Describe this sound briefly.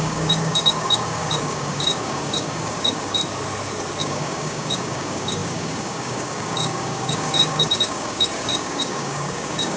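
Aranet Radiation sensor's piezo buzzer giving short, high-pitched beeps at uneven intervals, some in quick clusters, like a Geiger counter's clicks. It is signalling a raised dose rate, about 37.7 µSv/h, from the radium dial of an old watch.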